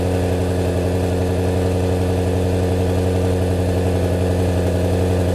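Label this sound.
car engine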